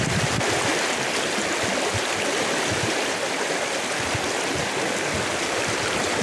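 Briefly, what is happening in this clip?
Fast shallow river riffle rushing steadily over stones.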